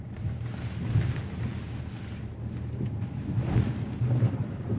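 Water rushing and splashing against an Ineos Grenadier as it wades through a deep ford, heard from inside the cabin over the low hum of its engine. The splashing surges about a second in and again near the end.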